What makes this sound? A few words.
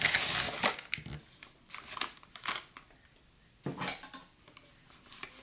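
packaging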